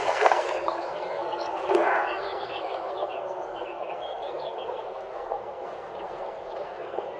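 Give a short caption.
A hooked asp thrashing and splashing at the river surface as it is played in to the landing net.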